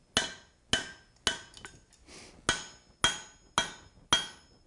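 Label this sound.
blacksmith hammer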